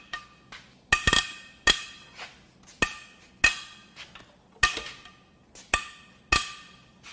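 About ten sharp metal-on-metal clanks, each ringing briefly, at uneven intervals and some in quick pairs, from a long breaker bar and socket being worked on tight cylinder-head bolts of an aluminium V6 head.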